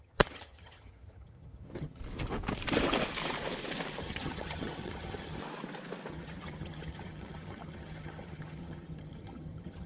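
Two shotgun shots about a second apart, then a dog splashing through shallow marsh water: a rushing splash that builds for a couple of seconds and then slowly fades as it moves away.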